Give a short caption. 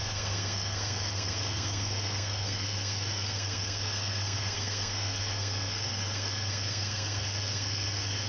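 Food sizzling as it fries in an aluminium kadai, stirred with a flat spatula.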